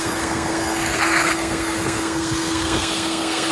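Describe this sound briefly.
Wet/dry vacuum cleaner running steadily as it sucks the remaining water out of a drained hot tub through a PVC pipe extension. Its motor tone shifts in pitch now and then as the load changes.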